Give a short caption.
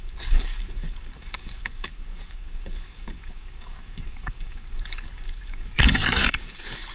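Water sloshing against a kayak hull with small knocks and clicks of gear handling.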